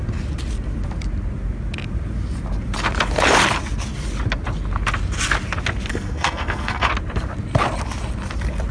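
Outdoor background noise: a steady low rumble with scattered light clicks and taps, and a short rush of noise about three seconds in.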